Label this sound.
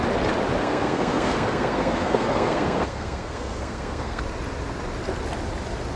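river rapids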